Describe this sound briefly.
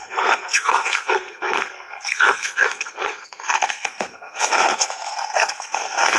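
Close-miked chewing of reshaped purple ice coated in matcha powder: a rapid, irregular stream of crisp crunches as the ice cracks between the teeth.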